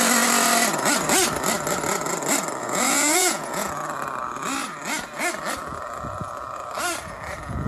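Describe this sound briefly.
Small nitro glow engine of a Losi 8ight-T RC truggy running.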